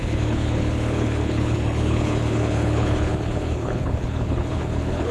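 Motor vehicle engine running steadily while driving along a road, with a low, even hum. Near the end a voice briefly calls out in a held note.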